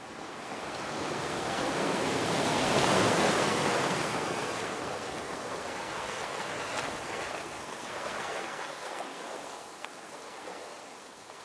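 Ocean waves breaking and washing on the shore: a rush of surf that swells to a peak about two and a half seconds in and slowly fades, with a smaller surge later.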